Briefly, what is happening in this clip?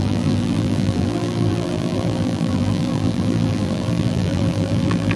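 Steady low mechanical hum throughout.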